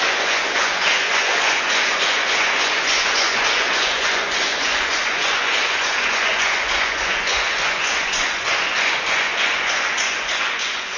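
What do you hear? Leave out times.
Audience applauding.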